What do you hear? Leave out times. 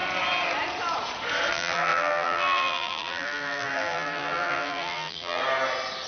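A flock of ewe lambs bleating, with many calls overlapping continuously.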